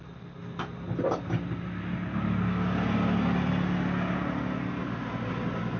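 A motor vehicle passing by, its engine noise swelling over a couple of seconds and then slowly fading. Two light knocks come just before it, between a half and one and a half seconds in.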